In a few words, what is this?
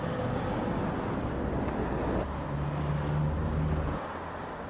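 motor scooter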